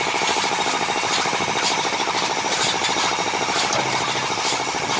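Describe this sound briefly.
Kom Silaj KM 100 silage baling and wrapping machine running, with a steady mechanical hum and rattle as it bales chopped silage and wraps it in stretch film.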